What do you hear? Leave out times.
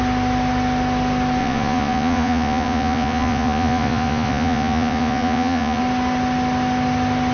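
Steady electrical hum of a few fixed tones held unchanged over faint hiss, with no other sound: the soundtrack of a silent film transfer.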